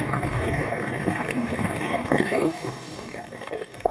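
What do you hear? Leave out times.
Underwater scuba breathing.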